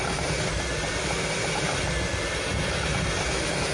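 Electric mixer running steadily, its beaters churning butter and sugar in a bowl; the butter is still cold and unsoftened.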